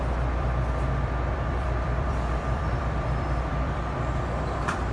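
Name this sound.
subway train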